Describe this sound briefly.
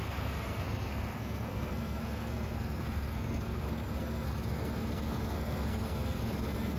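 New Holland TX32 combine harvester running while cutting spring wheat.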